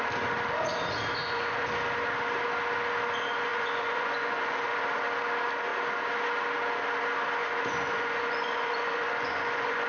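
Steady droning background noise with a constant hum. Over it come short, high squeaks of basketball shoes on the hardwood court, several times over.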